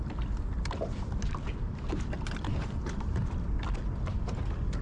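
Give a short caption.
Steady rumbling noise of wind and water around a bass boat.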